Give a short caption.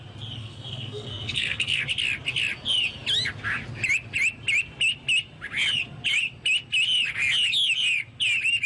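Chinese hwamei (Garrulax canorus) singing loudly.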